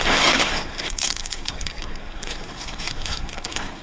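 Dry twigs being handled and stacked into a kindling pile: rustling and a few sharp snaps and clicks of small sticks, the loudest snap about a second in.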